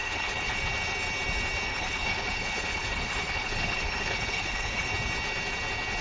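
Helicopter engine and rotor noise: a steady rushing drone with a few high, constant whining tones over it.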